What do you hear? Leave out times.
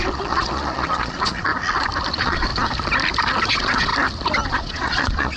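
A flock of mallards quacking.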